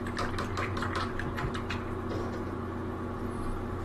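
Rapid, irregular clicks of typing on a computer keyboard, busiest in the first two seconds and thinning out after, over a steady low hum.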